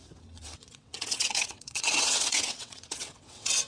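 Plastic bubble wrap crinkling and rustling in a run of bursts as new mower blades are slid out of it, starting about a second in and loudest in the middle.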